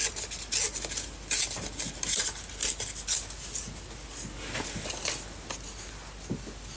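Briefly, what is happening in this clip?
Paper rustling as a strip is handled and shifted on the page, with rubbing strokes of a small foam ink applicator along the paper's edges.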